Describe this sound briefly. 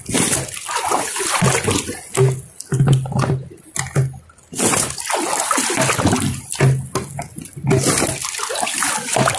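Water surging and sloshing from a PVC hand dredge being pumped in a shallow creek, its outlet emptying into a bucket sunk in the stream.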